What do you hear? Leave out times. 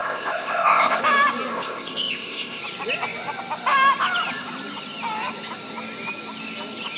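Birds calling.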